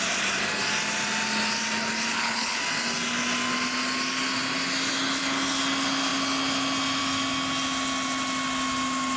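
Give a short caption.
Gas turbine of a scale Sikorsky S-64 Skycrane RC model helicopter running up on the ground, with its rotors turning.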